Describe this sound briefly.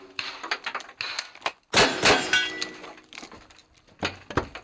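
Gunshots from cowboy action firearms in quick clusters, each hit answered by steel targets ringing.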